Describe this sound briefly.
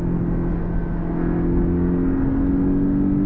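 Porsche 718 Cayman's turbocharged four-cylinder engine accelerating, heard from inside the cabin.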